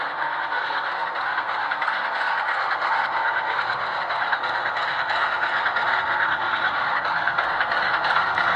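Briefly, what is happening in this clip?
Sound decoder in a Bachmann OO gauge Class 46 model diesel playing a Class 46 engine sound through a double iPhone speaker: the Sulzer twin-bank diesel running steadily with a rattling beat while the model hauls its coaches.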